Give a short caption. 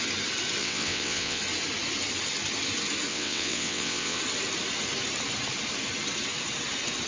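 N gauge model train running on the layout: a steady hiss of the small motor and wheels on track.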